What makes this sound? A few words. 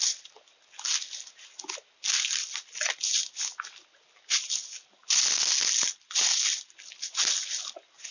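footsteps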